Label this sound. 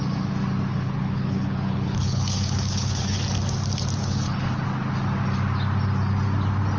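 water stream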